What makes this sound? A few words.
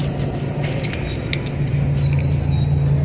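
hum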